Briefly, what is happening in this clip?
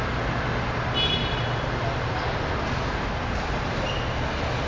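Steady engine noise of motor scooters riding slowly up a ferry's ramp and onto its vehicle deck, with a low, even hum underneath.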